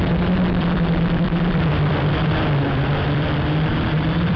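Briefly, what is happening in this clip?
Quadcopter's electric motors and propellers buzzing in flight, heard from a camera on the frame, with a steady hum and rushing air.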